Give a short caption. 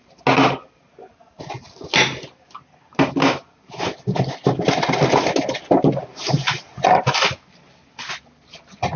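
Cardboard box being handled and opened, with its tape pulled free.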